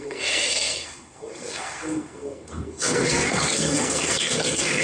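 Steady rush of running water, like a kitchen tap, starting suddenly about two and a half seconds in after a few faint soft sounds.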